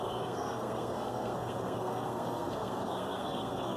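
A bird twittering in a run of short high chirps, several a second, over a steady background noise.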